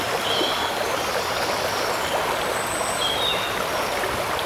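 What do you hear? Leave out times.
Steady rush of flowing shallow water, with short high chirps now and then.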